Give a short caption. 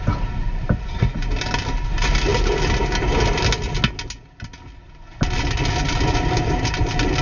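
Hurricane wind and driving rain blowing hard.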